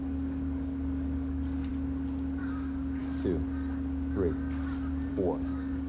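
A steady hum, and from about halfway through a bird giving short calls that fall in pitch, about one a second.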